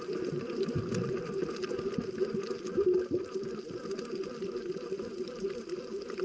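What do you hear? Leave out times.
Underwater sound picked up by an action camera in its waterproof case: water sloshing and knocking against the housing.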